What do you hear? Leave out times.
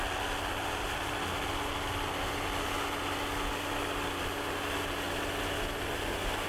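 John Deere tractor diesel engine running steadily under load while pulling a disc harrow through dry soil. The sound shifts a few times as the view moves between tractors.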